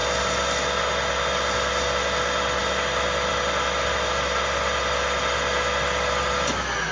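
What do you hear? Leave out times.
Metal lathe starting abruptly, spinning up and running steadily with a whine.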